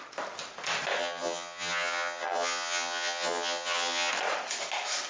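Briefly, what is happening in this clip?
Clear plastic packaging crinkling and crackling as it is handled and pulled open, in a dense run of irregular crackles.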